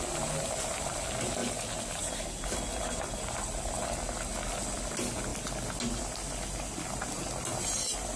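Curry simmering at a low boil in a metal pot, a faint steady bubbling, with a few sharp knocks and a scrape of a metal ladle against the pot as it is stirred.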